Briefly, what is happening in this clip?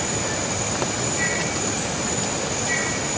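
Insects droning steadily at one high pitch over an outdoor rural background hum.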